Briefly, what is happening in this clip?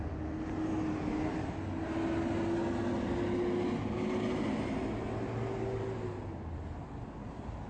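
Road traffic passing on a city street.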